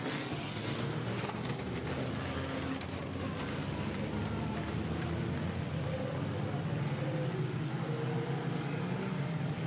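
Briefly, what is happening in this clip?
Banger racing cars' engines running and revving continuously as they race.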